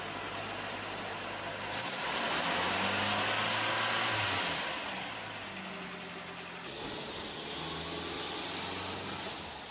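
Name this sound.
car engine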